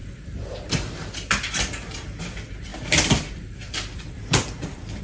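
Hard plastic clacks and knocks as a hinged plastic clothes-folding board is handled and its panels are flipped open flat, the loudest pair about three seconds in.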